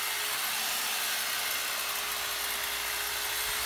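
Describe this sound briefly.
Corded electric hedge trimmer running steadily as its blades cut along a dense clipped hedge.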